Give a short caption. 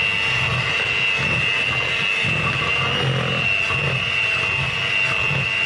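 Electric hand mixer beating cake batter in a plastic bowl, running steadily with a high whine.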